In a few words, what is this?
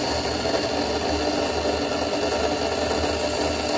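electric drill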